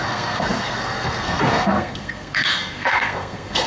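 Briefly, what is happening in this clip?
Shetland sheepdog puppy eating from a ceramic bowl.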